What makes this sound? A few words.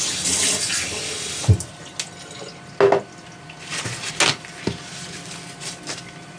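water tap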